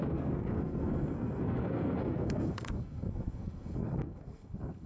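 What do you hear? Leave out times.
Wind buffeting the camera microphone.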